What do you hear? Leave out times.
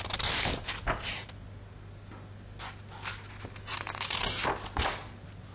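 Paper pages of a spiral-bound flip book being turned by hand: about four bouts of rustling, each with sharp flaps and clicks as the leaves land, with short quiet gaps between.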